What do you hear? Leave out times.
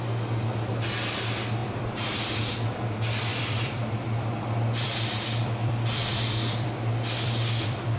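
A 4000 W gantry fiber laser welder welding the busbars of a prismatic-cell battery pack.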